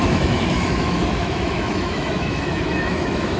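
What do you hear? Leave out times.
Freight train of tank cars rolling past close by.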